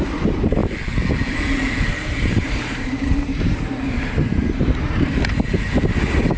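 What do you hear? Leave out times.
Mountain bike riding a dirt trail: wind rushing over the microphone and tyre rumble, with frequent rattles and knocks from the bike over rough ground.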